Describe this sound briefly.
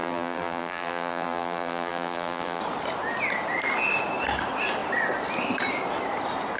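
Boerboel puppies playing on a lawn: faint scuffles and small clicks.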